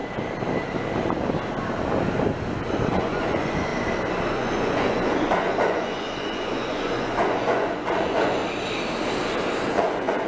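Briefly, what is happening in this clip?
New York City subway trains running through an underground station, steel wheels squealing on the rails over the rumble and clatter of the cars.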